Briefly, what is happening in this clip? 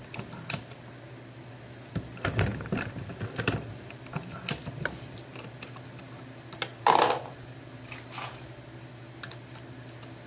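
Hornady Lock-N-Load AP progressive reloading press being worked to load .45 ACP: irregular small clicks and metal-on-metal clacks of brass and bullets being set on the shell plate and the press cycling.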